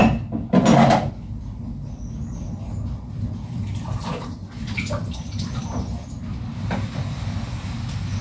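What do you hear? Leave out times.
Dishes being washed by hand at a sink.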